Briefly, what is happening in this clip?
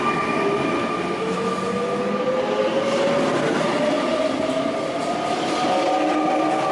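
Z 8800 and Z 20900 Z2N double-deck electric multiple units pulling away.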